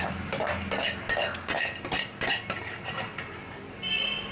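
Metal ladle scraping and knocking against an aluminium kadai, a string of short clinks two or three a second, as the sautéed onion mixture is scraped out of it. A brief high metallic ring about three and a half seconds in.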